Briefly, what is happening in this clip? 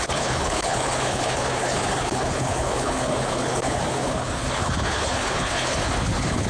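Muddy floodwater rushing and swirling past a kayak on a river in flood, a steady dense hiss of moving water with boils and whirlpools churning the surface.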